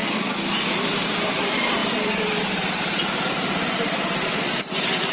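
Engines of trucks and motorcycles running steadily at slow procession pace, under a crowd's voices, with a short pop about four and a half seconds in.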